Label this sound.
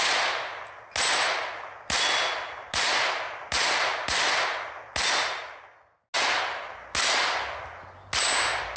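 pistol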